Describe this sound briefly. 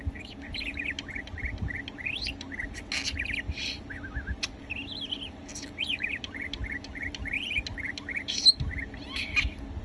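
Budgerigar warbling: a continuous run of quick chirps, chatters and clicks, with a couple of sharper clicks standing out.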